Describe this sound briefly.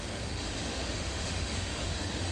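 Freight cars of a passing train rolling along the rails: a loud, steady rumble of wheels on track.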